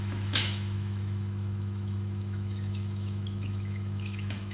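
Drain water from a Samsung washing machine running out of the grey drain hose into a plastic utility sink, over a steady low hum. A sharp click comes about half a second in.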